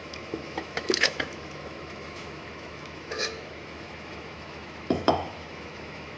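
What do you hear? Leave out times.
Steel ladle clinking and scraping against the inside of an open pressure cooker as raw mutton is stirred into frying masala. A handful of scattered knocks over a steady low hiss.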